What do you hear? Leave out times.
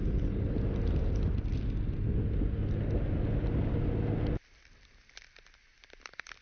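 Loud low wind buffeting on the camera microphone over a vehicle driving on a rain-soaked road in hurricane-force wind.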